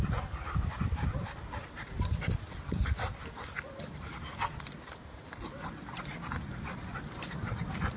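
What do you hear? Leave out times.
Two dogs, a yellow Labrador retriever and a white Can de Palleiro, play-fighting: panting.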